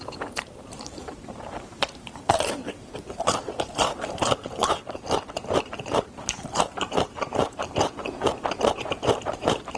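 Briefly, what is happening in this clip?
Close-miked eating.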